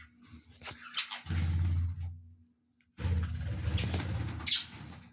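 Budgerigars giving short, harsh chirps and squawks, mixed with two bouts of loud, low rumbling noise that are the loudest sound.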